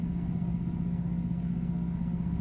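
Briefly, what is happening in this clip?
Underfloor diesel engine of a Class 156 Super Sprinter train (a Cummins NT855) droning at a steady speed while the unit runs along, with the rumble of the wheels on the track, heard from inside the passenger saloon.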